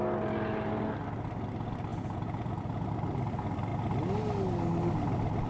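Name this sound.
car engine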